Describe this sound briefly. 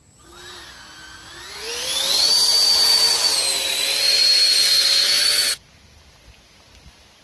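Twin 120 mm electric ducted fans of an F-35B STOVL RC model jet spooling up for takeoff.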